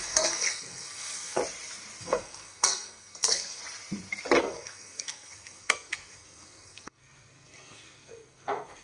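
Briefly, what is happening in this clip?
Garlic frying in oil in a large aluminium wok, a metal spatula scraping it.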